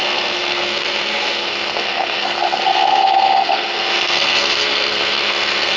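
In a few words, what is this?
paramotor engine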